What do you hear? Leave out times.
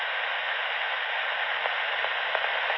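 Uniden Bearcat BC125AT scanner's speaker giving a burst of static hiss, the squelch opening as the search stops on a signal.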